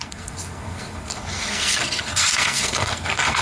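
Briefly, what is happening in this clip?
A page of a hardcover picture book being turned by hand.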